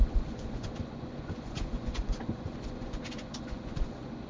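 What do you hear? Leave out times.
Pool stop shots: each time a cue tip strikes the cue ball.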